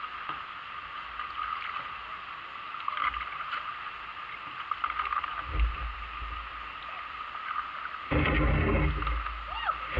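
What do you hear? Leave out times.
Kayak moving down a shallow creek, with a steady faint rippling of water.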